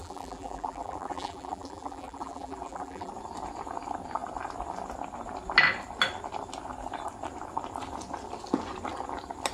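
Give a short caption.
Breadfruit curry simmering in a metal saucepan on a gas hob, bubbling steadily. A few short metallic clinks and knocks sound against the pan.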